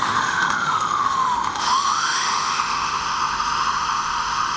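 Twin electric motors and propellers on an RC airplane taxiing on the ground. Their whine winds down over the first two seconds, then rises quickly as the throttle comes up and holds steady, with two close tones from the two motors.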